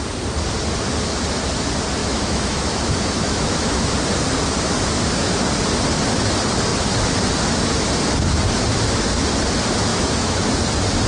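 A steady, even hiss with no birdsong in it, growing slightly louder, and a brief low rumble about eight and a half seconds in.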